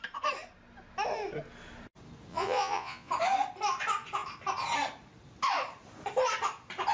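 Baby laughing hysterically in quick rhythmic pulses that break off partway through. About two seconds in, another baby laughs in short bursts.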